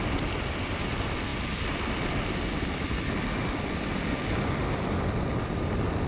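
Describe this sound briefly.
MetroboardX electric skateboard rolling fast over a gravel trail: a loud, steady rumble of its air-filled wheels on gravel, mixed with wind on the microphone. A faint high whine from the belt-driven motors comes and goes.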